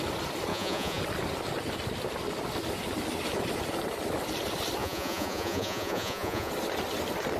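Wind buffeting the microphone over the steady running noise of the moving vehicle carrying it, with uneven gusts.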